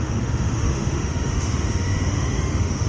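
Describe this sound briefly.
Engines on a steady uphill climb: a Scania 380 double-decker coach's engine running just ahead, mixed with the engine of the following motorcycle. A thin whine slowly rises and falls in pitch over the noise.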